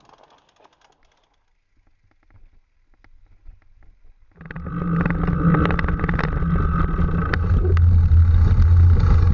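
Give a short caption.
A fat bike ridden over rock and dirt trail, heard through a helmet camera: tyre rumble and rattling over the ground.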